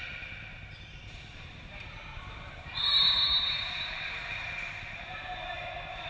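Dodgeball play on a hardwood gym floor in a large echoing hall: rubber dodgeballs thrown and bouncing, shoes on the court and faint player voices. About two and a half seconds in comes a loud high-pitched squeal that fades over about a second.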